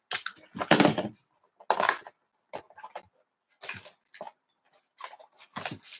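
A Panini Prizm basketball blaster box being handled and opened by hand: a series of short cardboard scrapes, taps and flap sounds with some cellophane rustling, spaced out with brief pauses.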